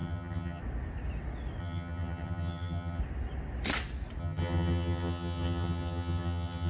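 A single sharp crack from an air rifle shot fired at an iguana, about three and a half seconds in, over a steady low outdoor rumble.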